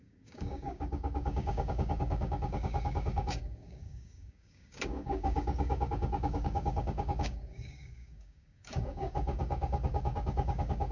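Maruti Suzuki Ertiga diesel engine cranked by its starter motor three times, each try lasting about two to three seconds with a fast, even chugging, without catching. It is a diesel that has run out of fuel being cranked on an empty tank. Short clicks of the ignition key come between the tries.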